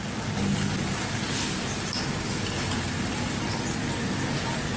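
Spiced masala sizzling steadily in oil in an aluminium kadai over a low-to-medium flame, with a low steady hum underneath and a single light click about two seconds in.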